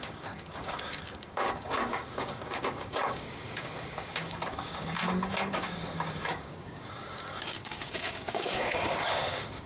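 Scattered clicks, taps and scrapes of a hand working the edge of a plastic wheel-well liner, with a longer rustling stretch near the end.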